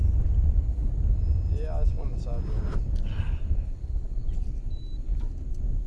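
Wind buffeting the microphone as a steady low rumble, with a faint voice briefly around the middle.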